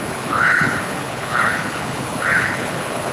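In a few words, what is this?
crow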